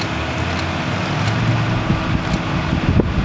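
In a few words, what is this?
mechanical hum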